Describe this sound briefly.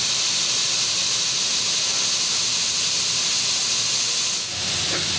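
Automatic air-pressure sanding machine for aluminium scuba cylinders running.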